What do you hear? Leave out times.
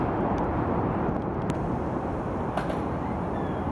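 Steady city ambience heard from high up on a skyscraper's open-air observation deck.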